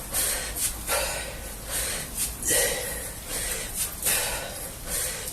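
A man breathing hard from the exertion of a long set of kettlebell swings: heavy, noisy breaths about every second and a half.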